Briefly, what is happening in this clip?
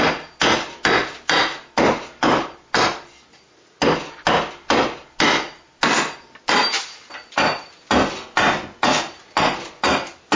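Mallet driving a chisel to chop a mortise in a pine upright.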